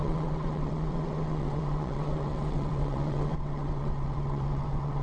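Mini One R50's four-cylinder petrol engine, with a Scorpion aftermarket exhaust, droning steadily at high revs as heard inside the cabin, its note sinking slowly and evenly lower. Tyre noise from the wet road underneath.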